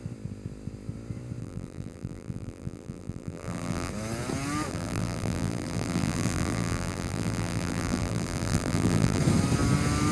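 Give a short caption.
Honda Biz's small single-cylinder four-stroke engine under way in traffic.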